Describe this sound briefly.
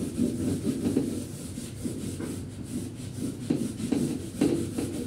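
Whiteboard eraser rubbing across a whiteboard in rapid back-and-forth strokes, wiping off marker writing.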